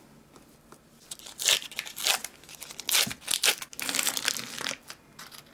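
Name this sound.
crushed cookies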